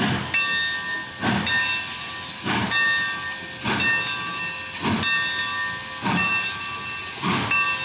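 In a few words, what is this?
steam locomotive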